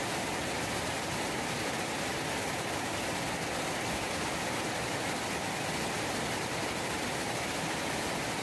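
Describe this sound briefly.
Steady rush of water pouring over a small weir into a fast-flowing river.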